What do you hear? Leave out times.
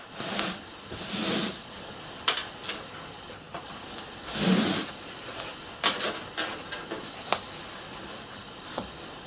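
Hands handling a stuffed fabric toy: cloth rustling and brushing as a long needle and thread are worked through the head, with several small clicks and knocks.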